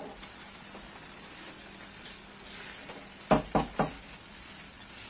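Wooden spatula stirring sugar into grated carrots in a metal pan, with soft scraping. About three seconds in come three quick knocks of the spatula against the pan.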